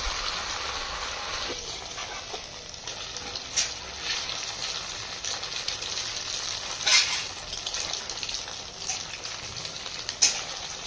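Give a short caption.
Chire-and-suji (flattened rice and semolina) fritters deep-frying in hot oil in a wok, a steady sizzle.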